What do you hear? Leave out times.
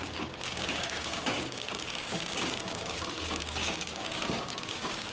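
Horizontal flow-wrap packing machine running, wrapping and sealing plates in plastic film: a dense, steady clatter of rapid clicks and rattles over a low motor hum.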